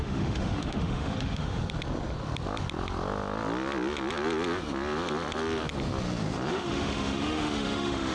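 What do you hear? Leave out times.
Dirt bike engine revving hard and falling off again and again as the rider accelerates down the straights and shuts off for corners and jumps.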